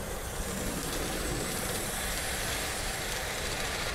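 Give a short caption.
HO-scale Tyco model freight train running past close by on its track: a steady rolling hiss from the cars' wheels on the rails, mixed with the running of the locomotive's Power Torque drive.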